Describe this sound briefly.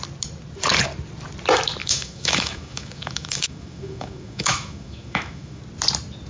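Thick, icing-like white slime being squeezed, kneaded and poked by hand, giving sharp wet clicks and pops.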